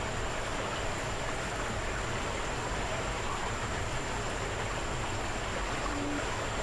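Creek water running steadily over rocks, an even rushing and trickling.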